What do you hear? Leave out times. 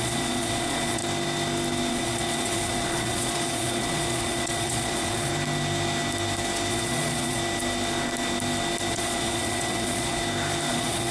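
Occasional faint clicks and taps of metal knitting needles as stitches are knitted, over a steady electrical hum.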